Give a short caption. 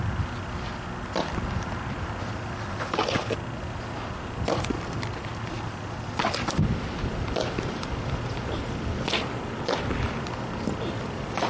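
Softball fielding drill.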